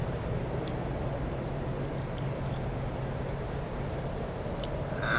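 Outdoor background with a steady low hum, a few faint ticks, and one short animal call about five seconds in.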